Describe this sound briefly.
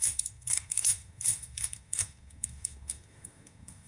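Plastic 3x3 Rubik's cube being turned by hand.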